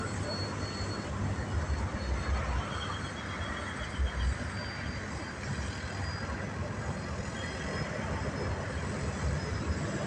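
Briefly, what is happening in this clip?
Radio-controlled Extra 3D aerobatic model airplane flying manoeuvres overhead.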